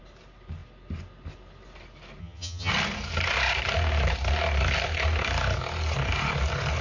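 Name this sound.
stick blender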